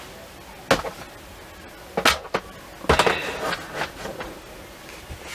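Card stock being handled on a craft table: a sharp tap about a second in, a louder one about a second later, then a brief rustle of paper.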